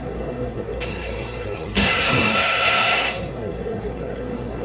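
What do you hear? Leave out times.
Steady hum of a Metro-North M7 railcar, heard from inside its small restroom.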